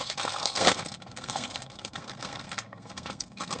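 Plastic Fritos chip bag crinkling and crackling as it is pulled open. It is busiest in the first second, then thins to softer, scattered crinkles.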